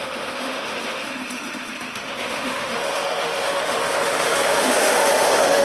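Electric model trains running on the track: a steady motor whir with wheel rattle. It grows louder over the second half as the passenger cars pass close by.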